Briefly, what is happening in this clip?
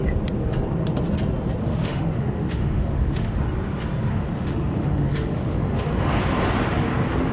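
Steady low engine rumble with several held tones.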